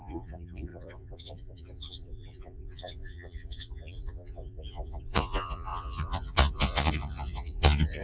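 Irregular keystrokes on a computer keyboard and mouse clicks, with a few louder clicks in the second half, over a steady low hum.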